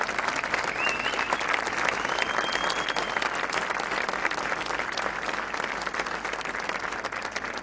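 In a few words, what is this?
crowd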